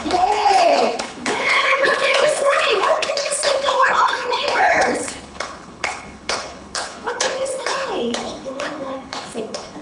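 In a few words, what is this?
clapping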